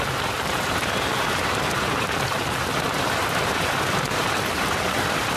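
Heavy rain falling steadily on the boat and the river, a dense even hiss with scattered drop taps.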